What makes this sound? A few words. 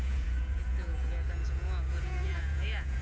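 vehicle engine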